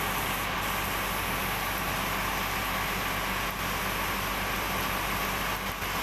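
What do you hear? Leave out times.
A machine running steadily with a low, even hum and no pauses.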